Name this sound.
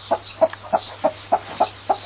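chicken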